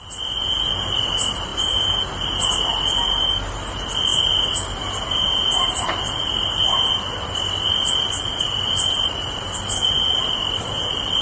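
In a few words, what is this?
cricket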